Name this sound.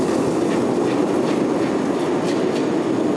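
curling stone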